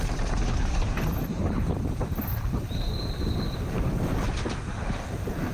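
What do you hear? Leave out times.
Mountain bike descending fast on concrete and cobbled lanes: wind buffeting the microphone over the rumble of tyres and the rattle of the bike over bumps.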